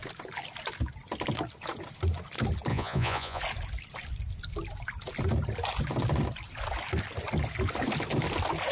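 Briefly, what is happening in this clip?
Water splashing and lapping against the hull of a small wooden outrigger canoe as it is paddled, with irregular splashes and knocks and no engine.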